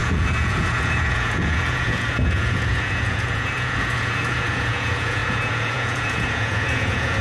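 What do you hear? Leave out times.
HO-scale model trains running on the layout.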